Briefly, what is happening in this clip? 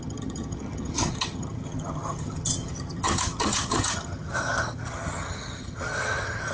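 Pull chains of a Hampton Bay ceiling fan's light kit being handled: sharp clicks of the pull-chain switch and the metal bead chain knocking against the fixture.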